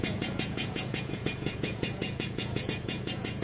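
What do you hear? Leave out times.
Suzuki Sport 120 two-stroke single-cylinder engine idling.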